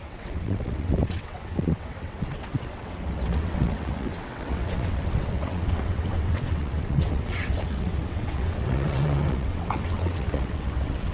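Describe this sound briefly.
Low, steady rumble of a motor yacht's engines moving across a harbour, mixed with wind on the microphone and a few faint clicks.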